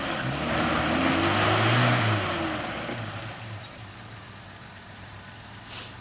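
Off-road pickup engine revving in short rises and falls as it crawls over a rock step, loudest about one and a half seconds in, then easing back to a low steady run for the rest.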